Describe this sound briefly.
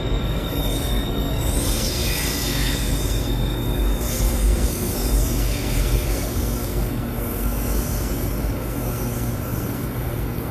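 BTS Skytrain electric train at a station: a steady hum.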